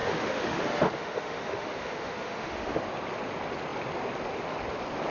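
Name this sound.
stream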